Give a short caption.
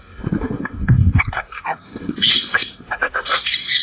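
A flock of rose-ringed parakeets squawking and screeching in many short, shrill calls as they feed.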